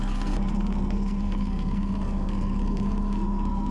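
Honda four-stroke outboard motor running steadily at slow trolling speed, a constant hum. A single light click near the end.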